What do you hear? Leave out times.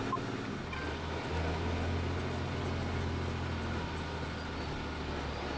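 Semi truck's diesel engine running steadily at low speed, heard from inside the cab, its pitch shifting a few times as the speed changes.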